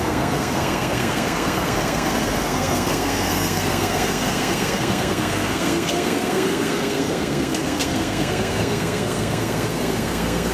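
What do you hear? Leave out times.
City buses running through street traffic, their engines humming, with the engine note rising and falling as a bus pulls away.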